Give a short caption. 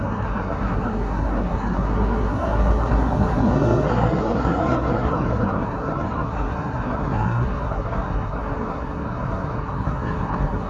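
Steady running rumble and rattle of a radio-controlled Tamiya Toyota Land Cruiser 40 model car driving over paving stones, heard through a camera mounted on the car itself.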